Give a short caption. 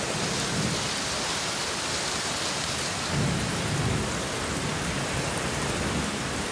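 Heavy rain pouring steadily, with thunder rumbling through it.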